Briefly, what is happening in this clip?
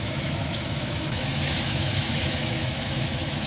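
New York strip steaks searing in hot fat with garlic cloves in a stainless steel frying pan: a steady sizzle, with a few short clicks now and then.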